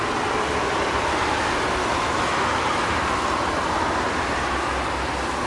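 Steady outdoor rushing noise with a low rumble underneath, even throughout.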